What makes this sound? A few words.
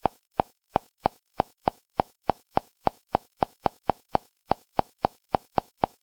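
interface click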